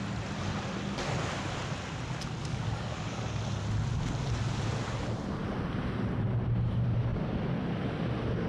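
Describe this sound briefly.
Sea surf washing onto a sandy beach, a steady rushing noise, with wind rumbling on the microphone.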